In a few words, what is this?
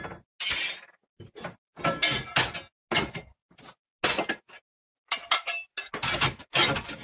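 metal clatter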